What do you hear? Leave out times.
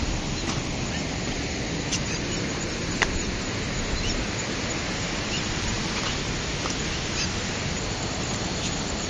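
Steady rush of a shallow river flowing over a stony bed, with a few short clicks here and there.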